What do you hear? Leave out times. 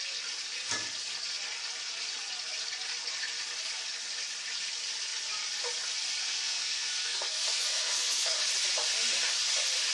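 Ginger-garlic paste sizzling as it fries in hot oil with whole spices in a wok, stirred with a metal spatula that knocks against the pan a few times.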